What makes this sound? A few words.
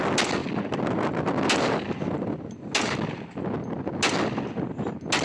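gunshot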